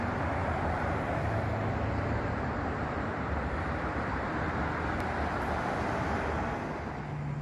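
Steady road traffic noise from cars driving along a busy multi-lane street, with a low engine hum underneath.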